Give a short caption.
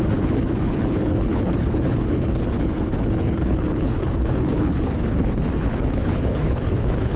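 Motorboat running fast over open water: a steady engine drone under heavy wind buffeting the microphone.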